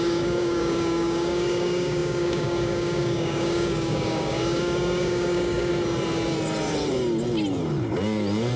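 Yamaha Wolverine side-by-side's engine running steadily under way, its pitch dropping sharply about seven seconds in as the machine slows down, then holding at a lower pitch.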